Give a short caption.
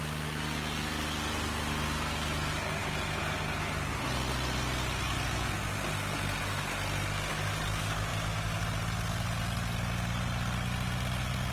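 Diesel engines of a Farmtrac 60 EPI and a Swaraj 744 tractor running hard under load as the two tractors pull against each other in a tug of war.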